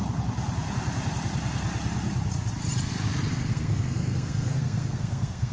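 A steady low rumble, loud and unbroken.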